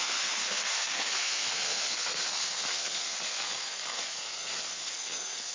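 Cut spruce tree dragged over snow, its branches swishing and hissing, mixed with footsteps crunching in the snow. The sound fades steadily.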